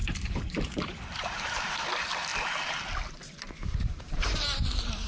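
Water sloshing around a small fishing boat, with scattered sharp knocks and clicks from gear being handled.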